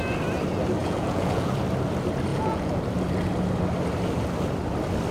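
Boat engine running steadily over the wash of waves, with wind buffeting the microphone.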